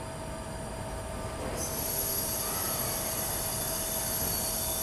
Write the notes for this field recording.
Strange noises from what sounds like gas pumping into what appears to be beer brewing tanks.